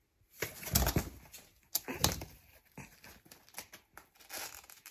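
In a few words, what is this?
kitten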